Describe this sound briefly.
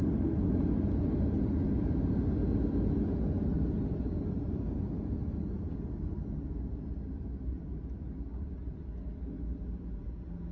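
Loud, steady roar of a Boeing 737-800's engines and rushing air heard inside the cabin during the landing rollout.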